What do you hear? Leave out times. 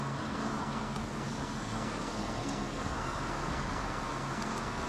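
Steady road and traffic noise from a ride on city streets.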